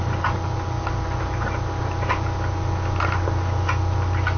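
Small plastic sauce sachet being torn open and worked by hand: a few soft, irregular clicks and crinkles over a steady low electrical hum.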